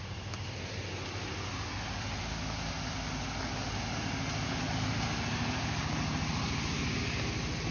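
Water pump at a well running with a steady low hum, growing louder partway through. A single knock about seven and a half seconds in.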